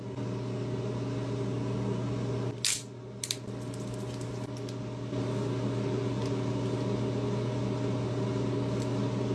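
A steady low hum with several overtones, its level stepping up and down a few times. A brief hiss and a couple of clicks come about two and a half seconds in.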